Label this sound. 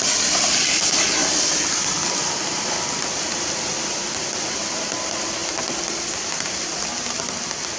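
ambience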